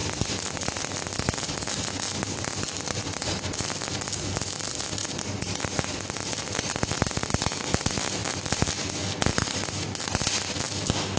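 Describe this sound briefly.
CO2-shielded MAG (MIG) welding arc burning steadily on a corner joint, giving a dense, unbroken crackling with flying spatter.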